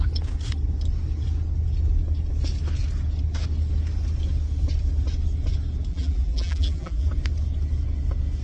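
Low rumble of a vehicle driving over a rough grass field, heard from inside the cabin, with scattered knocks and rattles as it bumps along.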